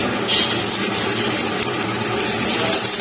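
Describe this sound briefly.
Raw potato wedges going into hot oil in a kadai and sizzling.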